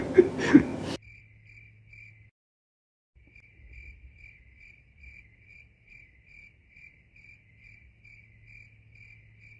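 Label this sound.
cricket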